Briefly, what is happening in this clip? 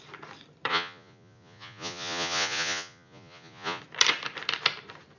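Tarot cards being shuffled by hand.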